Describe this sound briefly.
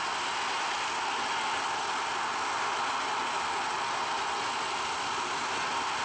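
Jet airliner's twin turbofan engines at takeoff thrust as it lifts off and climbs away: a steady rushing noise that holds even throughout.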